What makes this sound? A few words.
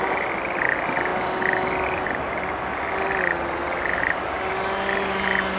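frogs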